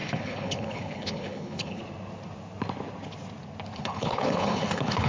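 Tennis ball being struck by rackets during a rally on a hard court: sharp hits a second or more apart, then a quick run of hits about four seconds in as a point is played at the net.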